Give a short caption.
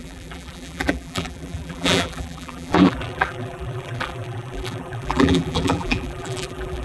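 Wooden mallet striking a chisel into a pine block: separate sharp knocks, some in quick runs of four or five.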